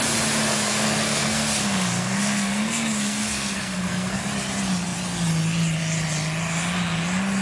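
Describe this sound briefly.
Pro farm class pulling tractor's turbocharged diesel engine under full load pulling a weight-transfer sled.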